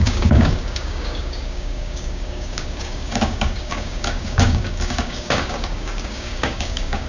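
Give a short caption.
Kitten's claws catching and scraping on a sisal-rope scratching post in irregular clicks.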